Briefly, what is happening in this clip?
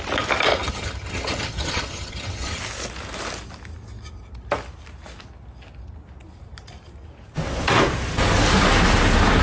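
A thin black plastic bag rustled and crinkled by hand, with several sharp crackles.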